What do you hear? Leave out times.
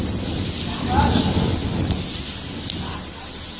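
Outdoor ambience: a steady high-pitched hiss with a few faint, sharp clicks scattered through it.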